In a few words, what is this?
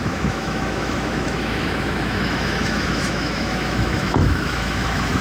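car door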